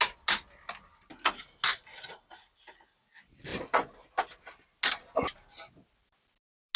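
Dry river-cane pergola being pulled apart by hand: an irregular run of sharp clicks and snaps of the canes and their fastenings, with the loudest about one and a half, four and a half and six and a half seconds in.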